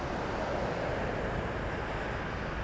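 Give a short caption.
A column of cars and farm tractors driving slowly past close by.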